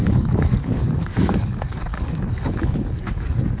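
A pony's hoofbeats on soft, wet grass, with wind rumbling on the helmet microphone.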